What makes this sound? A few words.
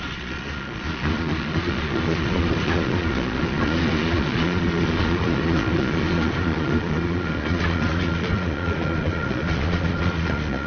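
freight train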